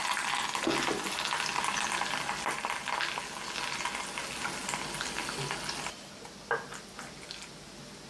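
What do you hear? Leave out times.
A hot pan of thick-cut bacon and fried eggs sizzling and crackling in its fat.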